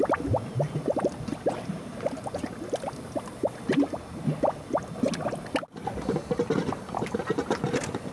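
Mud volcano bubbling: gas bubbles bursting up through wet mud in quick, irregular plops and gurgles, with a momentary break about five seconds in.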